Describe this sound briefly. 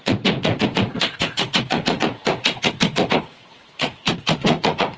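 Back panel of a teak wardrobe being nailed onto the frame: scattered knocks.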